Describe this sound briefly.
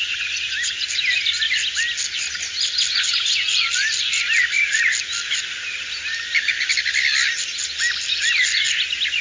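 A chorus of high animal calls: chirps, gliding whistles and quick runs of repeated notes, overlapping throughout, with no deep sounds beneath them.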